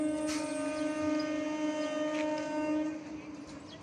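Indian Railways electric multiple unit (EMU) train sounding one long steady horn blast as it approaches, the horn cutting off about three seconds in. The train's running noise on the track carries on underneath and after it.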